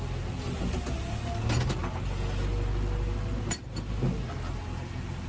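JCB 3DX backhoe loader's diesel engine running steadily, heard from inside the cab, with a faint whine that rises and falls. Two sharp knocks or clanks come about one and a half and three and a half seconds in.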